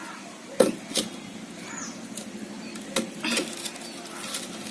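Clay bricks set down and knocked against one another by hand as a brick stove is stacked: a few sharp knocks, the loudest just under a second in, with lighter ones later.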